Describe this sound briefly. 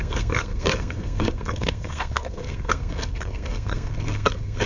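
Close-miked chewing of ketchup-dipped french fries: biting and crunching with a dense run of small mouth clicks and crackles.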